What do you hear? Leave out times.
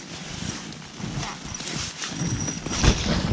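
Rustling of camouflage fabric and handling noise as the camera is shifted about against it, in irregular scrapes and brushes.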